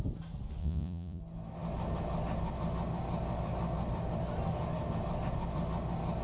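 Steady low engine hum and road rumble heard inside a moving bus, cutting in suddenly about two seconds in.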